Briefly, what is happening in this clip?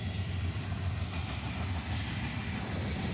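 Freight cars of a mixed freight train rolling past close by.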